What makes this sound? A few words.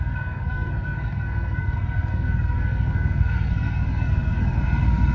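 freight train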